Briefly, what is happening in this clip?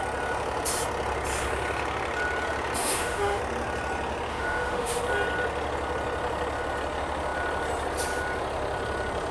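Fire apparatus diesel engine idling with a steady low rumble.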